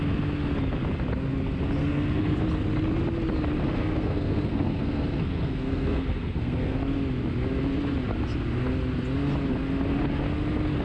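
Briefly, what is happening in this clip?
Can-Am Maverick X3 XRC Turbo's turbocharged three-cylinder engine pulling hard under load, its pitch rising and falling with the throttle.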